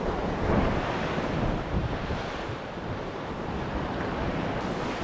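Surf waves breaking and washing up a sandy beach in surges, over a steady rumble of wind on the microphone.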